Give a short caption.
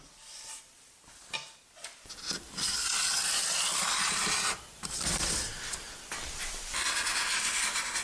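A utility knife drawn along a metal straightedge to score a thin hammered copper sheet makes a long scraping hiss with a couple of sharp knocks. Scattered light clicks and rustles follow as the thin metal sheet is handled.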